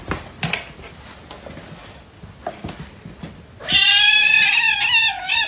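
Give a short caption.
Domestic cats fighting.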